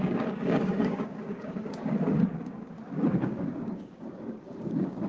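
Thunder rumbling through steady rain, the rumble swelling and fading in waves, with a few sharp clicks of raindrops.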